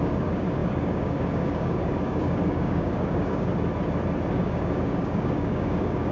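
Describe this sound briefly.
Cabin sound of a 2003 New Flyer D60LF articulated diesel bus on the move: its Detroit Diesel Series 50 inline-four and Allison B500R automatic transmission running under a steady road rumble.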